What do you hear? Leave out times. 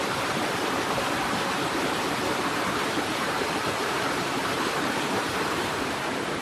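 Shallow rainforest stream running steadily over rocks.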